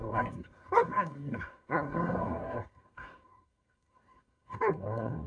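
A German shepherd and a husky play-fighting: long rumbling growls in three stretches, broken by sharp barks about a second in and again near the end, then the sound cuts off.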